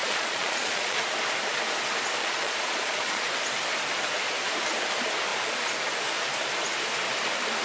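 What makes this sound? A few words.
stream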